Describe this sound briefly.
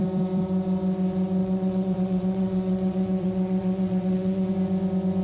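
GoPro Karma quadcopter's motors and propellers humming steadily in flight, a low buzzing tone with a stack of overtones and a fast, regular pulsing. It is heard up close from the camera mounted on the drone itself.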